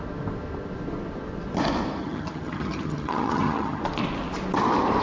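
Tennis ball being played in a rally: three sharp hits of ball on racket strings and court, about a second and a half apart, each ringing on in the hall's echo.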